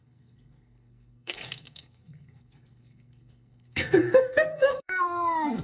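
Cats meowing: a brief noise, then from about four seconds in a wavering meow, followed by a longer meow that slides down in pitch.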